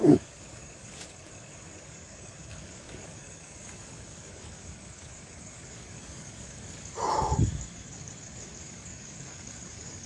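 Night insects, crickets among them, trilling steadily in a high, even chorus. A short thump comes about half a second in, and a longer, duller thump near the end.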